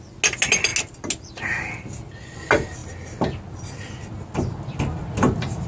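Steel parts of a homemade ball joint press clinking as its fixtures are positioned around the ball joint: a quick rattle of about six metal clinks half a second in, then single knocks about once a second.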